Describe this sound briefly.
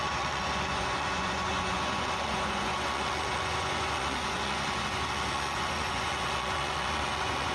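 A crane's engine running steadily during a lift, a constant drone with no change in pace.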